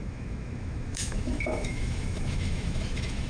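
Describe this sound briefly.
A low, steady rumble that swells slowly.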